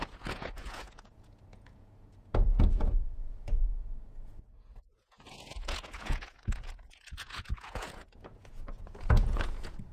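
Plastic storage bags crinkling and rustling as filament spools are handled, with a few knocks of spools on the tabletop.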